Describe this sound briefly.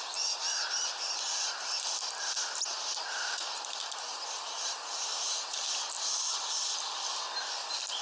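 Hawfinches at a feeder.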